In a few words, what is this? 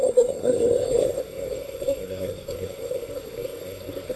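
diver breathing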